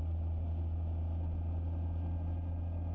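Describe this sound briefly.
Motorcycle engine running steadily under way.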